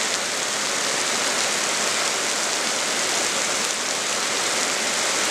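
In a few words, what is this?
rain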